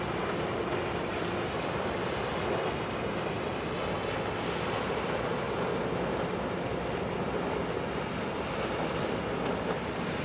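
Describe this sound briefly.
Steady wind and lapping-water noise.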